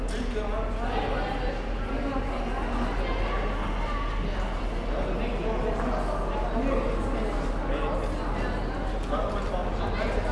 Glides of tram wheels and people.
Recording gear: Zoom F4 field recorder, LOM MikroUsi Pro.
Thüringen, Deutschland